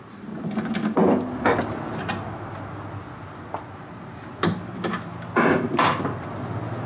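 Sharp knocks and clunks of a steel bracket and shaft being handled and shifted on a wooden workbench. One strong knock comes about a second in, and the two loudest come close together about five and a half seconds in.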